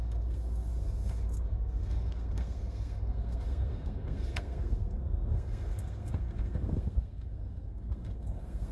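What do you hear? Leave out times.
Car cabin noise while driving slowly: a steady low rumble of engine and tyres, heard from inside the car.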